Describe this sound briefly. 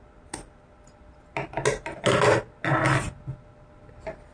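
Tailoring scissors snipping cotton fabric: quiet, scattered clicks of the blades.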